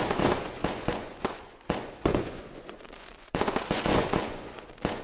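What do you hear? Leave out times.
Fireworks bursting and crackling.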